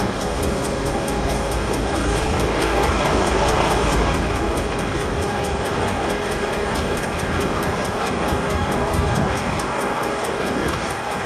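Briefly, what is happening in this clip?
Heavy truck diesel engine idling steadily: the DAF XF106 460's PACCAR MX-13 six-cylinder.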